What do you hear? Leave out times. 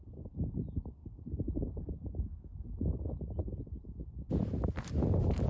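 Footsteps crunching steadily on a gravel track, over a low wind rumble on the microphone.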